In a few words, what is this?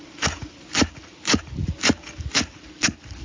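grater and knife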